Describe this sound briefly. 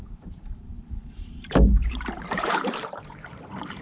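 Camping gear being handled and packed.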